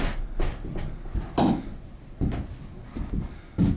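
Footsteps on old wooden floorboards in a small stone room: about six uneven knocks, the loudest about one and a half seconds in.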